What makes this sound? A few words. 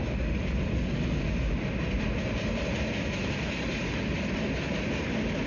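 freight train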